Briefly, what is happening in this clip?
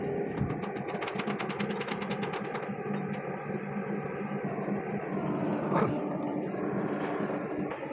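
Hydraulic excavator's diesel engine running steadily, heard from inside the operator's cab.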